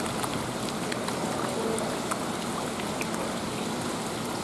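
Small horse mackerel (aji), 10 to 15 cm live bait fish, splashing at the water surface as they swarm and feed on mysid shrimp in a scoop. It is a steady patter of many small splashes and drips.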